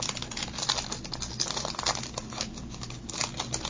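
Foil wrapper of a Topps baseball card pack crinkling and tearing as it is peeled open by hand, an irregular run of crackles throughout.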